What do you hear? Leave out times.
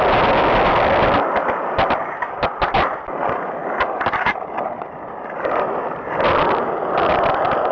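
Skateboard wheels rolling on rough asphalt: a loud, steady rumble full of small clicks and rattles.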